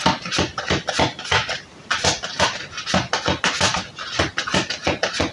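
Oracle cards being shuffled by hand: an irregular run of soft card snaps and flicks, several a second.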